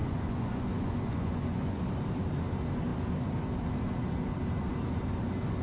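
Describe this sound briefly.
Harvest machinery running steadily: a continuous engine and mechanical noise with a few faint held tones, from the combine harvesting corn and the tractor with grain cart beside it.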